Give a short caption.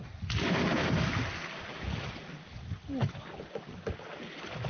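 A person jumping off a boat into the sea.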